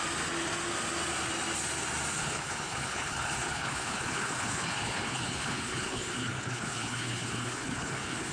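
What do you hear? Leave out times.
Diesel engine of a heavily loaded Ashok Leyland lorry running at low speed through a hairpin bend.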